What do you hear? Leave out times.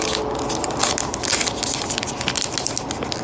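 Foil wrapper of a Panini Score football card pack crinkling and tearing open, along with cards being handled.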